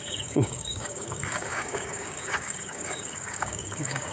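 Steady, high-pitched chirring of insects. About half a second in, a person gives one short, loud vocal call.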